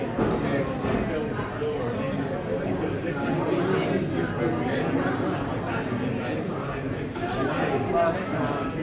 neoscenes: Royal Exchange on Sunday